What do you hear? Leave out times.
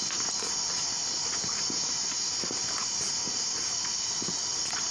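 Steady high-pitched chorus of night insects such as crickets, with faint scattered footsteps and taps on stone.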